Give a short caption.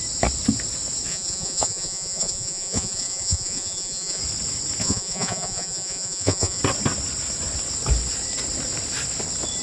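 Steady high-pitched insect chorus, with scattered light knocks and clicks over it.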